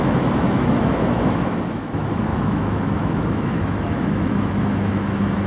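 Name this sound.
road traffic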